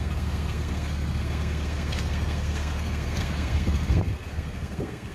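Steady low hum of an idling vehicle engine, with a few heavy clunks a little over three and a half seconds in as a metal extension ladder is pitched upright.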